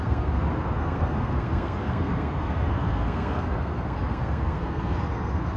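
Steady open-air background rumble with a soft hiss, even throughout, with no distinct knocks or footfalls standing out.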